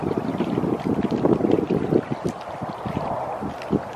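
Wind buffeting the microphone outdoors: an uneven, low rumble in irregular gusts that eases off over the few seconds.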